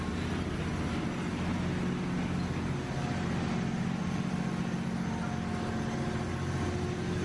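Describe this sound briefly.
Engine room machinery of the steamboat Natchez running while the boat is underway: a loud, steady drone with a low hum held at a constant pitch.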